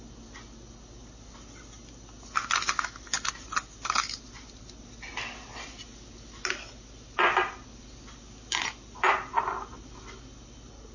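Scattered clicks, light knocks and scrapes as a glass oil sprayer bottle and its stainless steel pump top are taken apart and set down on a stone countertop, and a small plastic funnel is fitted into the bottle's neck. The handling starts a few seconds in, with the loudest knocks about halfway through and shortly after.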